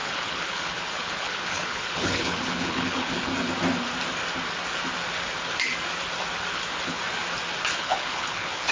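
Chicken pieces sizzling steadily in a wok, with a few sharp crackles about five and a half, seven and a half and eight and a half seconds in.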